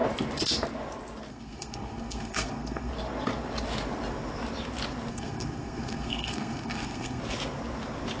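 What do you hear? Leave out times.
Sharp, separate snaps and clicks of hand tools working copper wire loose from a CRT monitor's windings, about six of them at uneven intervals.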